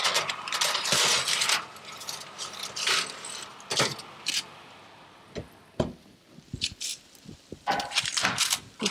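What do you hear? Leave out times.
A metal baking tray lined with foil scraping and clattering on a wire oven rack as it is pulled out of the oven.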